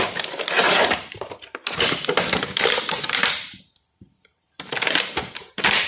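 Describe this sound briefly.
A cardboard box being opened and a clear plastic bag crinkling as a thermometer is pulled out of its packaging: irregular rustling with clicks and taps, in bursts.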